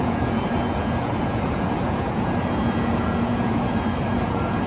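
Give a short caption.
Shinkansen train pulling slowly into a station platform: a steady rumble of wheels on rail and running gear, with a faint constant hum.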